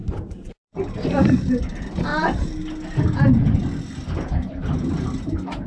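Fishing reel being wound, a mechanical clicking and whirring, with brief exclamations from people on the boat.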